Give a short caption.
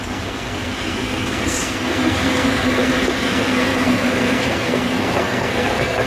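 Locomotive-hauled passenger train passing close by.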